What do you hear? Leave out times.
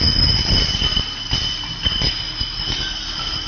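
Glass beer bottles clinking and rattling against each other, with many quick, irregular knocks. Two steady high tones run underneath.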